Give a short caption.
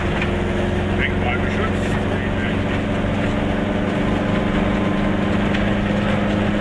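Goggomobil's two-stroke twin engine running steadily at cruising speed, heard from inside the small car's cabin, its drone holding one pitch.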